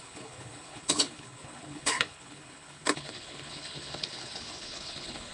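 Fish and sauce simmering softly in a wok, with three sharp clicks about a second apart, then a steady faint sizzle of the bubbling sauce that cuts off suddenly near the end.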